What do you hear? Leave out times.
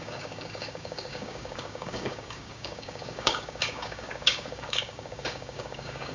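Close-miked eating sounds: scattered sharp mouth clicks and lip smacks with quiet chewing as fried croaker fish is picked off the bones and sucked from the fingers.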